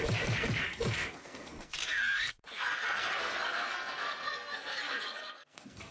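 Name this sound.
slaps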